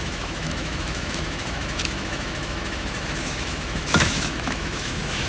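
Steady low room hum, with a brief rustle about three and a half seconds in as items are handled over a cardboard box lined with plastic bags.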